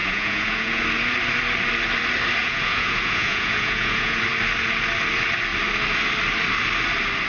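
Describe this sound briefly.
Arctic Cat Sno Pro 500 snowmobile engine under way on a trail, running at a steady cruise.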